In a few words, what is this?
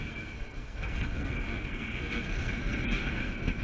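wind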